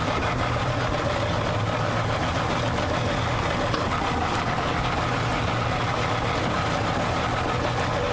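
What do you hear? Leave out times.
Inshore lifeboat's outboard engine idling steadily while the boat is held against the breakwater.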